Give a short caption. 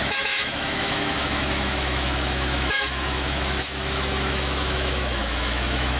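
Heavy diesel truck engines running steadily, in three separate clips cut one after another.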